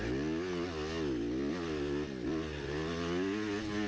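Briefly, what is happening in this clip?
A motocross bike's engine, heard from on board, is revved hard and repeatedly.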